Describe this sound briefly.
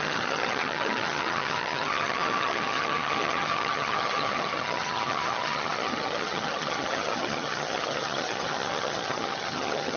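Shallow stream running over rocks in riffles, a steady rush of water.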